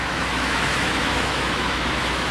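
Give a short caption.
Road traffic noise.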